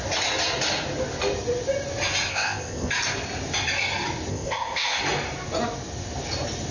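Restaurant dining-room noise: repeated clinks and knocks of dishes and serving utensils over indistinct voices and a steady low rumble.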